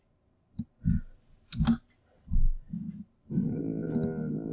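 Computer mouse clicking several times in the first two seconds, with a soft thump after them. A low, steady hum follows for the last second and a half.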